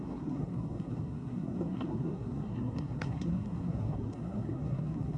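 Outdoor waterside ambience: a steady low rumble, like distant engines, with a few faint scattered clicks and ticks.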